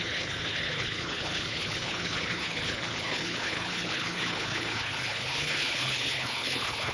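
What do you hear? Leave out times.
Diesel pulling tractor running flat out as it drags the weight sled. Its engine pitch holds steady.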